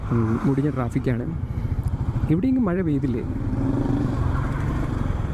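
Royal Enfield Meteor 350's single-cylinder engine running steadily as the bike is ridden, a low even exhaust beat throughout. A man's voice talks over it twice, briefly.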